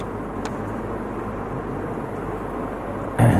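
Steady background noise of the room, a constant hiss and low hum, with a few faint ticks early on as he handles his text. A short burst of voice comes near the end.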